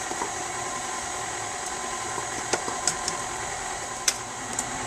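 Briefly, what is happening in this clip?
KitchenAid Artisan stand mixer running steadily with a steady motor whine, its flat beater creaming butter and granulated sugar in a stainless steel bowl.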